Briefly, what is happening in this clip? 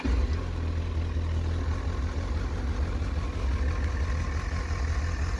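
2008 Honda CBF1000 inline-four motorcycle engine started on the electric starter, catching at once and settling into a steady idle. A few faint knocks a little past the two-thirds mark.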